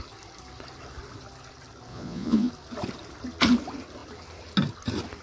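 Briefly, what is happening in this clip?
Stream water trickling and gurgling into yellow plastic jerry cans, broken by irregular knocks and clatters as the hollow cans and their caps are handled at the water's edge.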